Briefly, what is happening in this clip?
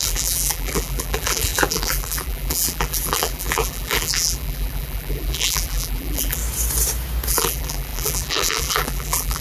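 A bundle of translucent die-cut flower stickers being flexed and fanned between the fingers: faint, scattered crisp crackles and rustles, with a few sharper snaps.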